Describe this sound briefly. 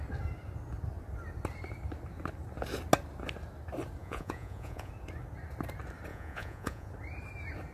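Outdoor tennis court sounds: scattered sharp knocks of tennis balls off racket strings and the hard court.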